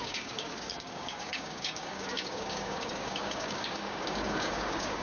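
Thin stream of water from a wall-fountain spout falling into a stone basin: a steady splashing with many small drips.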